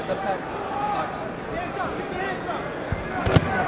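Boxing arena crowd murmur with scattered shouted voices. A sharp thud of a punch landing comes about three and a half seconds in, with a fainter one just before it.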